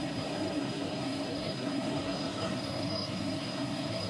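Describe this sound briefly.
Helicopter in flight heard from inside the cabin: a loud, steady drone of engine and rotor with a thin, steady high whine over it.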